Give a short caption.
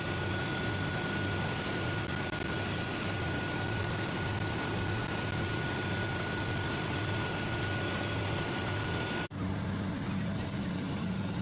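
Kubota Harvest King rice combine harvester running under load while it cuts paddy: a loud, steady engine and threshing-machinery noise heard close up from aboard the machine.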